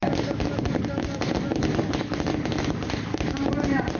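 A string of firecrackers going off in rapid succession: many sharp bangs a second, running on without a break.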